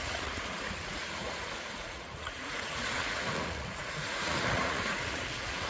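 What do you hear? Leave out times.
Small waves washing onto a sandy lakeshore, with wind rumbling on the microphone.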